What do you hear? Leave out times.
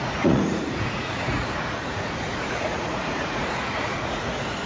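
A pack of 2WD 17.5 brushless electric RC buggies racing: a steady whir of motors and tyres on the track.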